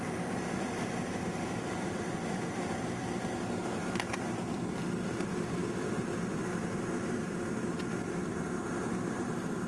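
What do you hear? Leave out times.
Boeing 747-400 cabin noise in the climb just after takeoff: a steady drone of engines and rushing air.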